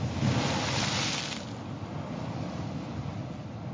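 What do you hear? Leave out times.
Ocean waves breaking and washing in a steady rush.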